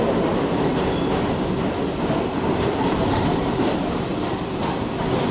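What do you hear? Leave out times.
A 1985 R62A subway car running through a tunnel, heard from inside the car: a continuous loud rumble of wheels on rail and rail-joint clatter.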